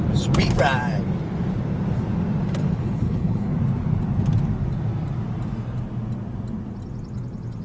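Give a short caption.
Porsche Panamera S's 4.8-litre V8 and road noise heard from inside the cabin while driving.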